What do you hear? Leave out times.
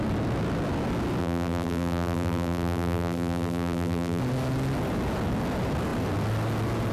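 Extra 300 aerobatic plane's six-cylinder Lycoming engine and propeller heard from on board, with rushing wind over the microphone.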